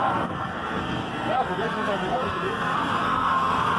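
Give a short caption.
Road traffic on a multi-lane road: cars passing one after another, a steady rush of engines and tyres.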